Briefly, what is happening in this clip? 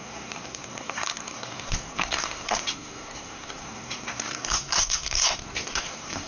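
Plastic shrink-wrap being torn and crinkled off a DVD box set.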